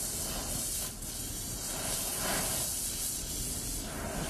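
Gas torch flame hissing steadily as it heats a metal pipe, with a brief dip in loudness about a second in.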